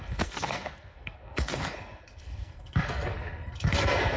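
Shotgun shots fired at flying clay targets: four sharp reports spaced about a second apart.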